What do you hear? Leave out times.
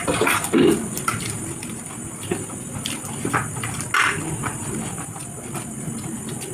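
Fast eating by hand: scattered short smacks, chewing and wet mouth sounds, and fingers working rice on steel plates, over a faint steady hiss.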